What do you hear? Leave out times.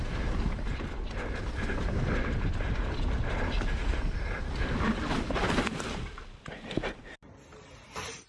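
Mountain bike ridden fast down a rough forest trail, heard from a camera on the bike or rider: loud rumbling wind noise on the microphone with the rattle and clatter of the bike over roots and dirt.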